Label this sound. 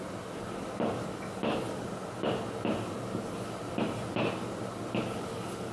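marker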